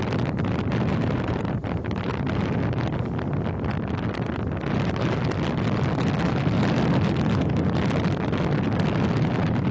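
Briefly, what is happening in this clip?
Strong wind buffeting the microphone aboard a sailboat under way in choppy water, mixed with water noise; loud and steady.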